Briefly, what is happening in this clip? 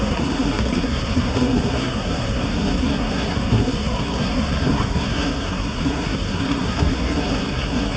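Steady low hum with an even hiss, and a couple of faint small knocks.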